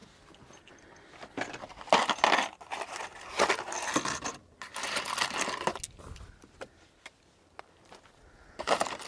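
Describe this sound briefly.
Metal clicking and clinking in a few short bouts, the sound of guns and loose cartridges being handled between shots.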